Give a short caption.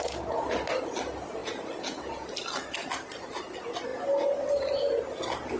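Close-miked eating sounds: chewing on a raw green onion stalk, with many sharp clicks of snail shells and a toothpick.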